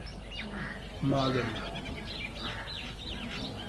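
Small birds chirping repeatedly in short arching calls, with a brief vocal sound from a man about a second in, over a steady low hum.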